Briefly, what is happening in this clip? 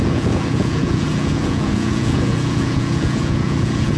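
Motorboat engine running steadily, a low even drone.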